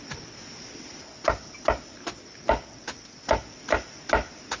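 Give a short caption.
Knife chopping food on a cutting board.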